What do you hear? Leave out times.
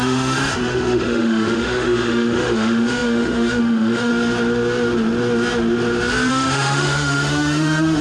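Race car engine heard from inside the cockpit, driven hard: its pitch climbs and falls again and again as the car accelerates, changes gear and slows for bends.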